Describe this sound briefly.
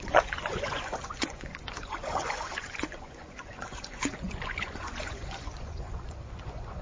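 Water splashing and lapping around a canoe as it is paddled, with a few sharp knocks scattered through.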